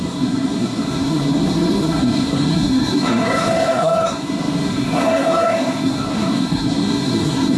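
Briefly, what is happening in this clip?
MultiCam 5000 Series CNC router running, its spindle and dust collection making a steady loud machine noise as the head moves over a plywood sheet.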